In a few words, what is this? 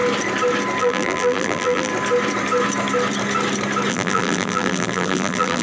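diesel engine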